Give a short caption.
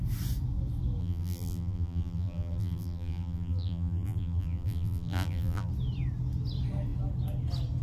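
Plastic jug being handled while a tomato plant is set into it: scattered light crinkles, knocks and rustles over a steady low hum.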